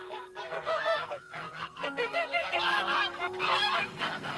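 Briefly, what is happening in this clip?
Greylag goose honking.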